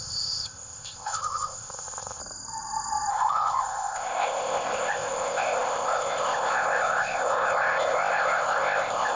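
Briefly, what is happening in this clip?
A few separate bird calls, among them a short rising whistle.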